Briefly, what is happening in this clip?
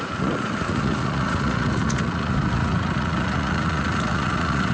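A farm machine's engine idling steadily.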